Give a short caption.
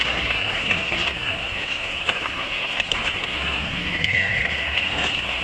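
Swimmers doing front crawl, arms and kicking feet splashing and churning the pool water in a steady, continuous wash of splashing.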